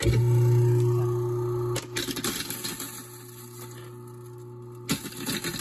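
An InSinkErator Evolution Compact 3/4 hp garbage disposal switches on a moment in and runs with a steady motor hum while ice cubes are ground and rattle inside it. The grinding clatter grows about two seconds in, with a sharp knock near the end.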